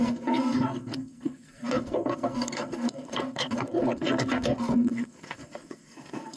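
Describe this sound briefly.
Hands handling the drain valve and the funnel jammed under a dozer's steel fuel tank.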